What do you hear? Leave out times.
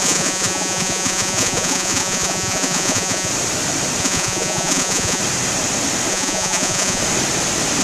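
Steady rushing of river water at a small concrete intake dam, an even hiss with a strong high edge.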